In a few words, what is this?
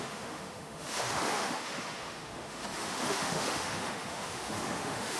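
sea waves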